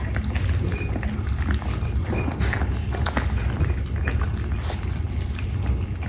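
Three young Shih Tzu puppies eating from bowls: faint chewing and lapping with many small, irregular clicks of teeth and bowls.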